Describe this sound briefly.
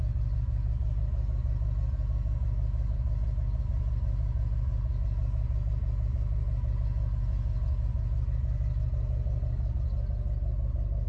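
Truck engine running steadily at one speed, with a heavy low rumble.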